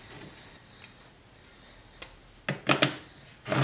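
Thin sheet-steel stand pieces, cut from a computer case, clicking and clinking against each other as they are slotted together by hand. A few sharp metallic clicks come in the second half, with a short clatter near the end.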